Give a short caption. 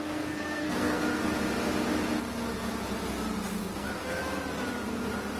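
Menck M260 dragline's engine running steadily under load as it hauls, swings and dumps the bucket, with a high thin whine over it; the pitch shifts up and down a few times as the machine works.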